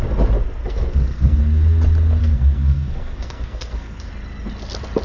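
A 4x4's engine pulling hard at low speed while the vehicle crawls over trail obstacles, loudest from about a second and a half to three seconds in, then easing off. A sharp knock comes near the end.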